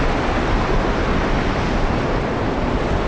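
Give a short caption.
Steady rushing ambience of sea surf and wind: an even noise with no single wave break standing out.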